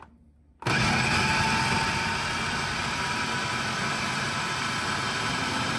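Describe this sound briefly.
Electric food chopper: a few handling clicks and knocks.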